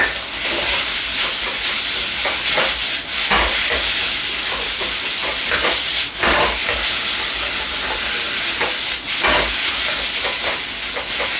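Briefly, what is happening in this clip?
Rice, egg and sliced pork sizzling steadily in a hot wok, stir-fried with a metal ladle.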